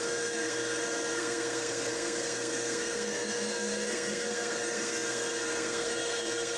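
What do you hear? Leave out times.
Small motor running steadily at high speed with a constant whine.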